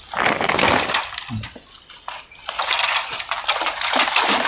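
Crackling, crunching rustle of dry grass and twigs being disturbed, in a short bout near the start and a longer stretch from about three seconds in.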